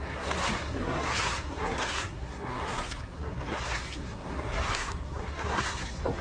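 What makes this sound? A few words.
footsteps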